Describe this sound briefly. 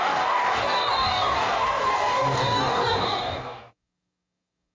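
Basketball game sound on a hardwood court with no commentary: sneakers squeaking, the ball being dribbled, and crowd murmur in the arena.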